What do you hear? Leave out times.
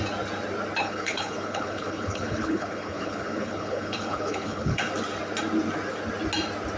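Flat spatula stirring whole dried red chillies as they roast in a nonstick kadai, giving scattered light clicks and taps against the pan over a faint steady background.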